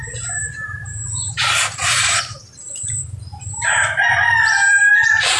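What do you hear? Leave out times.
A stainless knife blade ground from an old motorcycle brake disc slicing through a sheet of paper in several short scratchy strokes. The cuts run smoothly without snagging, the sign of a sharp edge.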